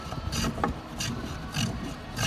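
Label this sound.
hand plane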